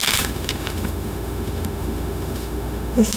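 Clear plastic toy bag crinkling and tearing as it is opened by hand, a burst of crackly noise lasting under a second.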